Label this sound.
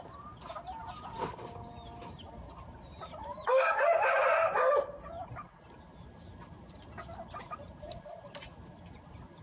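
chicken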